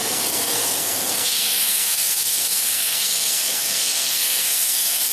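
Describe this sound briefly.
Gravity-feed paint spray gun hissing steadily as compressed air atomises paint onto the car body.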